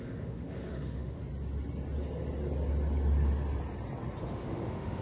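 A truck passing by: a low rumble that builds, is loudest about two and a half seconds in, then dies back.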